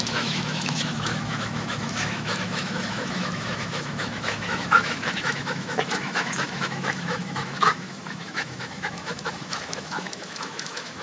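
Dog panting close by, growing fainter as it moves off, with scattered light clicks and taps.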